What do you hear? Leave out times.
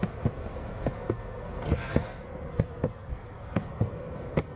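Longboard's wheels rolling over pavement: a steady rumble broken by rapid, irregular clicks and ticks.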